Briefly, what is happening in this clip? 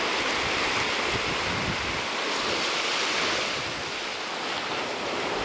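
Surf breaking and washing up a sandy beach: a steady, fairly loud rushing of waves.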